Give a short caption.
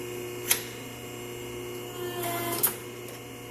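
Hydraulic pipe bender with an expander head running: a steady pump hum throughout.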